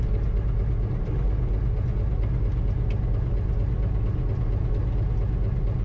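Brockway semi truck engine idling steadily, heard from inside the cab as a deep, even rumble.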